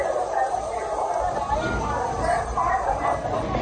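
Indistinct background chatter of people's voices, fairly faint, over a steady low hum.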